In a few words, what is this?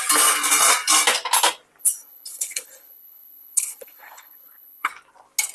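pots and pans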